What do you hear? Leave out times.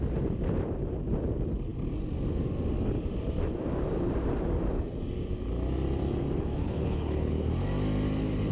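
Off-road vehicle engine running with changing revs.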